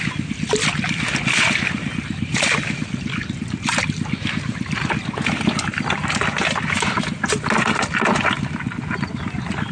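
Water splashing and dripping as a wet net fish trap is handled and its catch shaken out into a plastic bucket, with a cluster of louder splashes about seven and a half seconds in. A steady low rumble runs underneath.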